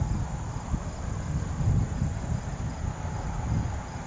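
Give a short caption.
A steady high chorus of summer insects, crickets among them.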